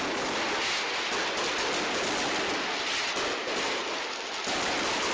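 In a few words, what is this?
fireworks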